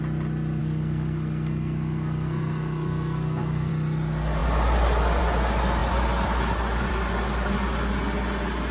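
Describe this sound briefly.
Yanmar 4JH-45 inboard diesel engine running at a steady hum.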